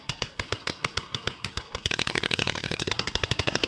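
Fireworks firing in a rapid volley of sharp bangs, about ten a second at first, then about two seconds in speeding up to roughly twice that pace and growing louder.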